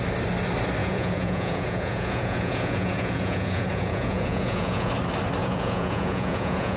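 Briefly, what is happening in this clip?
Cross-river ferry boat's engine running steadily with a low hum, as the boat comes in alongside the pier.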